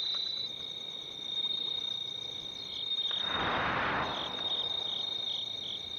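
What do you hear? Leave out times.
Night crickets chirping: a steady high trill with chirps in an even rhythm.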